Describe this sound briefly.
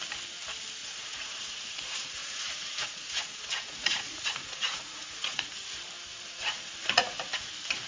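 Egg, sardine and chopped vegetables sizzling steadily in a non-stick frying pan over medium heat.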